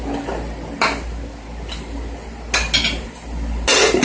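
Spoon clinking against a plate at the table: a few separate sharp clicks, the loudest two close together near the end.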